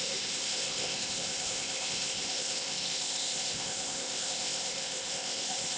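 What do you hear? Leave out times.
Kitchen tap running steadily into a stainless steel sink, the stream splashing through lathered hair as it is rinsed and worked by hand, with a faint steady tone under the rush.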